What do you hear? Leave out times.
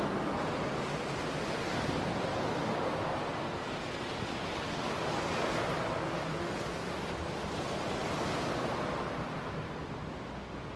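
City buses and traffic passing on a wet avenue: tyres hissing on the soaked road in repeated swells as each vehicle goes by, under the low hum of bus engines.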